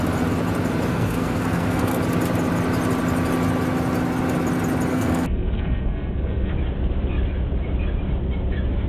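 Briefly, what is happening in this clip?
Grape harvester running steadily, its engine droning close by as the machine works, with the conveyor carrying grapes.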